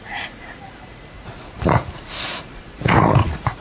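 Black pug snorting close up: one short sharp snort about two seconds in, then a longer, louder snort near the end.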